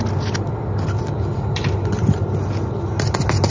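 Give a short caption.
Close handling noise of a fabric speaker cover being stretched and pressed over a foam helmet ear-pad piece: scattered small clicks, rubbing and scratching.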